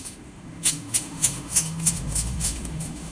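Outer sheaths being stripped by hand off a tuhau (wild ginger) stalk: a run of short, dry, rasping tears, about three a second. A low rumble runs underneath through the middle.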